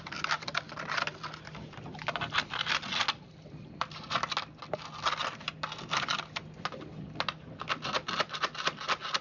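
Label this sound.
barnacle scraping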